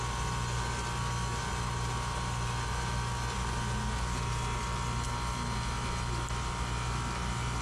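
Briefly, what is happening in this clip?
2012 Goodman 2-ton heat pump outdoor unit running steadily: a low, even hum with a faint constant higher tone above it.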